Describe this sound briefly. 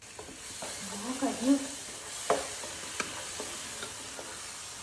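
Carrot halwa sizzling in a pan while a spoon stirs and scrapes through it, with a few sharper scrapes and clacks against the pan.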